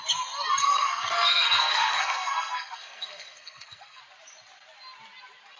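Spectators in a gymnasium shouting and talking after a volleyball rally, loud for about three seconds and then dying down. A series of short thuds on the gym floor runs under the voices.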